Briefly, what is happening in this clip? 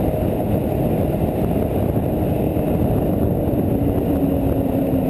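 Snowmobile engine running under way with a heavy rush of wind and track noise. Its pitch eases down and picks back up a few times.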